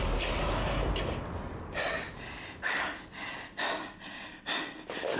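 A man gasping and panting in exaggerated breaths: a long breathy exhale at the start, then a series of short gasps that come faster toward the end.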